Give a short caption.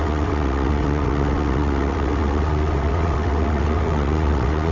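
Cessna 172's piston engine and propeller running steadily in cruise flight, a loud, even drone heard in the cabin.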